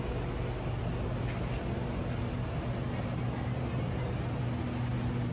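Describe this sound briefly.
Kawasaki & Nippon Sharyo C751B metro train standing at the platform with its doors open, its equipment humming steadily with a low, even drone.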